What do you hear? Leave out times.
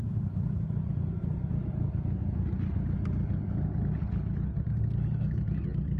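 Car engines running with a steady low drone, with people talking in the background.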